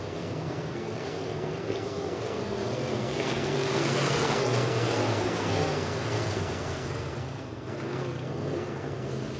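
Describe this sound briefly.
Dirt-track modified race cars' V8 engines running around the oval, their pitch rising and falling in long sweeps as the cars accelerate, lift and pass by.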